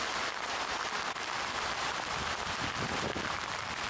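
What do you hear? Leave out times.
Heavy rain falling steadily in a continuous hiss.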